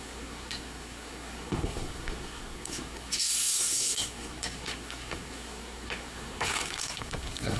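Twist-off cap of a Filite happoshu (sparkling low-malt beer) bottle being opened: one short hiss of escaping gas, under a second long, about midway, with a few light clicks from the bottle being handled.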